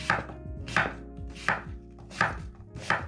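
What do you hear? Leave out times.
Kitchen knife slicing food on a cutting board.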